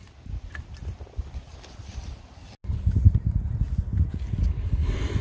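Low rumbling noise with scattered clicks and knocks, typical of a hand-held phone microphone being handled outdoors. It breaks off at a cut about three seconds in and comes back louder.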